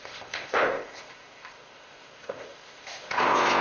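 A plastic shop vac being handled and moved on a concrete floor: a sharp knock about a second in, then a short, loud scraping rush near the end.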